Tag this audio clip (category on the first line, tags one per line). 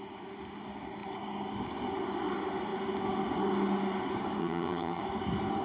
Sound effects > Vehicles
tram
vehicle
drive